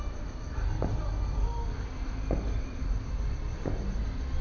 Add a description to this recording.
Small village, Firecrackers and fireworks, lunar New Year, Binaural recordings, Sony PCM D100+ Soundman OKM II